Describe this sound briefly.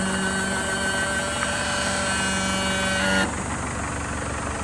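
Mitsubishi Rosa minibus's 4M51 four-cylinder diesel idling steadily.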